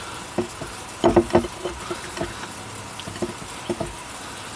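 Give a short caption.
Intermittent light knocks, taps and clatter of hands handling food, a plate and utensils.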